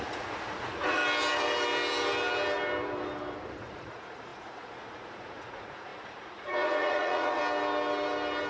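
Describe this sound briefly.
Norfolk Southern diesel locomotives passing, engines running and wheels on the rail with rapid clicking over the joints, the noise fading as they pull away.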